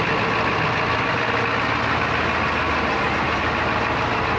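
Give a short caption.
Ford crane truck's engine running steadily.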